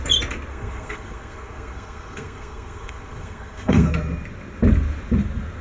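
A short squeak about a third of a second in, then three dull thumps, the first about four seconds in and the other two about a second and half a second after it, inside the trailer's small rooms.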